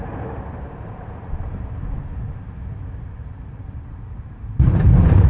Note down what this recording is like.
heard some fireworks then quickly hung my mics out the window.